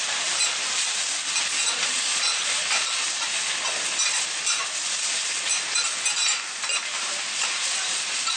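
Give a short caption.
Spinach frying on a hot steel teppan griddle with a steady sizzling hiss, while two metal okonomiyaki spatulas turn it over, scraping and clicking against the plate.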